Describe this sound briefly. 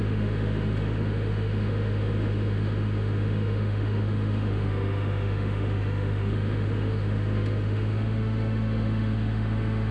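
1975 John Deere 450B crawler dozer's four-cylinder diesel engine running steadily as the machine is driven.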